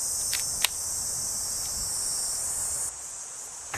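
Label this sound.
running water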